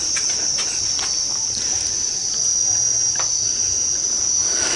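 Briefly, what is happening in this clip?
Steady high-pitched chirring of crickets, with a few faint taps and knocks over it.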